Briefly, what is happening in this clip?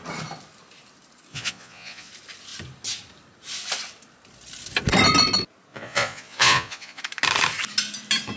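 Light clinks and knocks of small hard objects being handled and set down.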